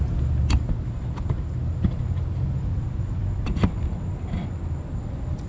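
Handling noise from a GoPro being set down and adjusted on railway ballast: scattered sharp clicks and knocks, the loudest about three and a half seconds in, over a steady low rumble.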